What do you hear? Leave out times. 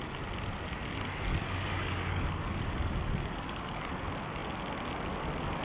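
Wind noise on the microphone and tyre noise from a bicycle rolling along a paved street.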